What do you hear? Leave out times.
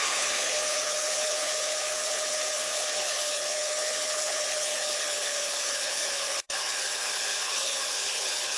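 Angle grinder with a thin cut-off disc cutting through a 5160 steel leaf spring.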